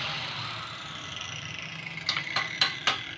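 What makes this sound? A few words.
angle grinder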